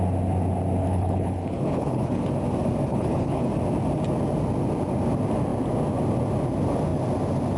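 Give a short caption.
Cessna Caravan's single-engine Pratt & Whitney PT6A turboprop and propeller droning steadily, heard inside the cabin in flight.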